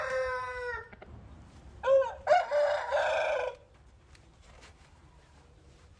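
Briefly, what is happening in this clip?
Young roosters crowing: four crows.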